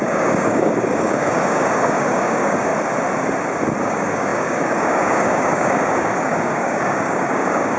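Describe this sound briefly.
Heavy surf breaking and washing up a sand beach in a continuous rush, with wind buffeting the microphone.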